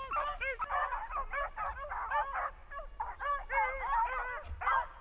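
Pack of beagles baying in many overlapping voices while running a rabbit on scent, the chase still going.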